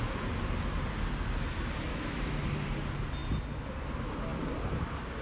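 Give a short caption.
Street traffic: vehicle engines running and the steady noise of cars on the road, with a low hum that shifts in pitch.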